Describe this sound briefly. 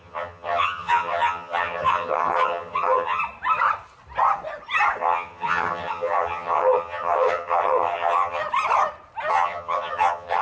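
Dogs barking: a few barks early, a short lull.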